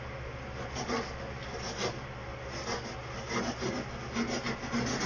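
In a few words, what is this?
box cutter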